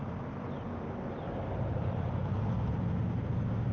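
A motor vehicle's engine running close by, a steady low hum that grows louder about halfway through.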